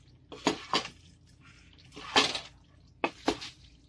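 A cooking spoon stirring and scraping through pasta, chicken and vegetables in a pan, in three short bursts of strokes, the middle one loudest.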